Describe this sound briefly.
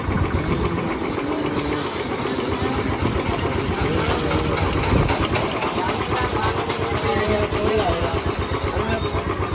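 Motorcycle or scooter being ridden along a street.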